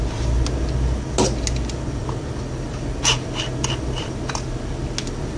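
Light handling clicks and taps as a smartphone and a small screwdriver are handled and the phone is set down on a wooden desk: a handful of short clicks, the sharpest about a second in and another around three seconds in, over a faint low hum.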